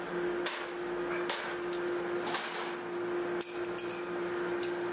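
Metal motorcycle brake shoes clanking and clinking as they are handled and dropped into a metal tub, in sharp knocks every half second to a second, the loudest about three and a half seconds in. A steady machine hum runs underneath.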